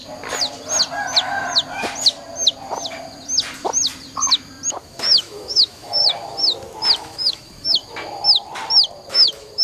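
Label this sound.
chick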